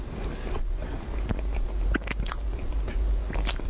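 Close-miked chewing of soft cream cake, with wet mouth clicks and smacks coming irregularly, in clusters about halfway through and near the end. A steady low rumble runs underneath.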